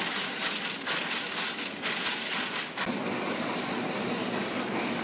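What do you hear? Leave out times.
Steam train running, heard from on board.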